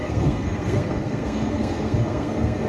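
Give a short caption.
Electric multiple unit running along the station tracks, its wheels rumbling steadily on the rails.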